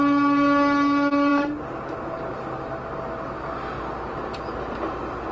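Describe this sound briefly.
Semi truck's diesel engine and road noise running steadily in the cab.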